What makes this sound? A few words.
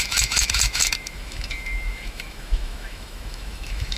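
airsoft gun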